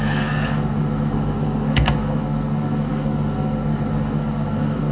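Computer keyboard and mouse clicks: a short rustle of a key press just after the start, a sharp double click about one and a half seconds in and another near the end, over a steady low hum.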